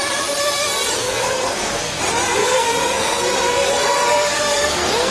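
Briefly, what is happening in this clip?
Several 1/8-scale nitro buggy engines, small two-stroke glow engines, buzzing at high revs. Their pitches overlap and keep rising and falling as the cars accelerate and back off around the track.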